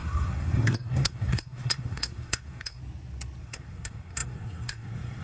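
Zippo lighter's hinged lid being flicked open and snapped shut over and over: a quick run of sharp metallic clicks, about three a second, over a low steady rumble.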